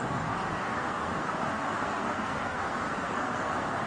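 Pair of Class 153 diesel railcars approaching at a distance: a steady, even rumble of the engines and wheels on the track.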